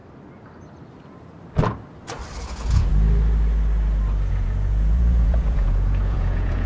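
A car door slams shut about one and a half seconds in, with a lighter knock just after. Then the taxi's engine starts and runs steadily.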